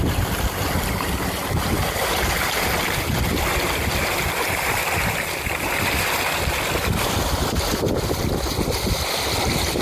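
Wind buffeting the microphone over the rush and splash of the wake behind an electric cabin cruiser under way. The low end gusts irregularly.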